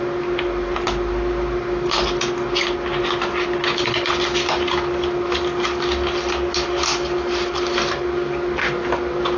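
RAM kit packaging being opened by hand, the cardboard box and clear plastic clamshell tray handled: a run of irregular crackles and clicks, some loud, over a steady hum.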